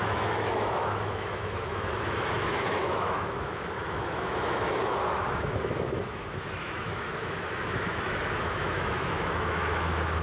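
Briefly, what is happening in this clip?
Diesel engines of heavy earthmoving plant (articulated dump trucks, a soil compactor and a crawler dozer) running and moving on a muddy site. A steady low engine hum.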